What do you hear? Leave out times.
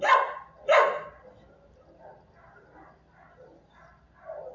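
Shelter dog barking repeatedly in a kennel, in runs of two to five sharp barks separated by short pauses.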